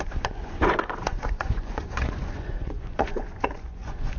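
A long-handled wheel brush scrubbing inside a wet alloy wheel's spokes and barrel, its bristles swishing while the brush knocks against the wheel with irregular taps, a few a second, loosening the brake dust softened by the wheel cleaner.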